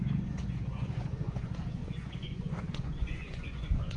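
Footsteps of several people walking on a dirt and grass path, irregular soft steps over a low rumble of the handheld phone being carried.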